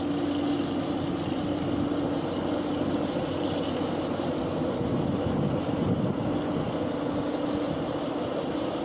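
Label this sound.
train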